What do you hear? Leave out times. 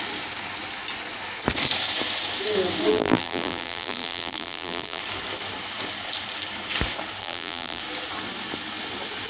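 Battered potato fries deep-frying in hot oil in an aluminium karahi: a sizzle that starts suddenly as the first fries are dropped in and grows as more go in. A few sharp clicks of a metal spoon against the pan.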